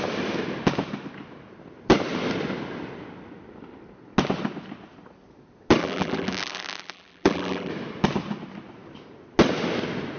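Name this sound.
firework cake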